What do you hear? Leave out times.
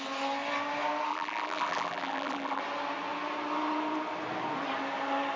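Lamborghini Gallardo GT3's V10 race engine under power on track.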